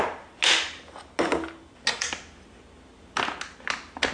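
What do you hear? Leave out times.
Dry food being decanted into clear plastic airtight containers: plastic packaging crinkling, with sharp clicks and knocks from the containers and their lids.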